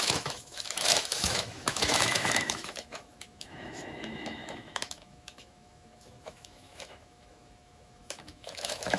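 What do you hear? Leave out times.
Plastic crinkling and rustling in several irregular bursts as gloved hands handle the plastic around a paint-pouring turntable.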